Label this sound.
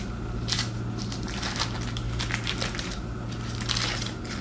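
paper liner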